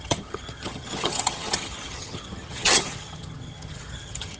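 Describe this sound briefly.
Wet mud and muddy water sloshing, squelching and dripping as a hand works turmeric rhizomes out of a waterlogged hole, with scattered sharp clicks and rustles of handling.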